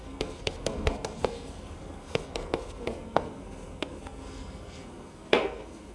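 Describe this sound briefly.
Chalk writing on a blackboard: a quick, irregular run of taps and short strokes.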